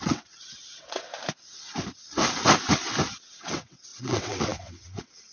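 Cassava roots being picked from a pile and dropped into a woven sack: a string of irregular knocks and rustles of roots and sack.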